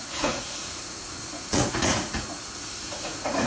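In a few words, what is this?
clinking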